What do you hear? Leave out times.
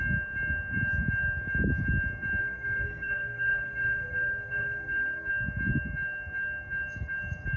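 Long freight train's wheels clattering over the rail joints in irregular knocks that slowly fade as the train moves away. A steady high-pitched whine from the wheels on the rails runs beneath it.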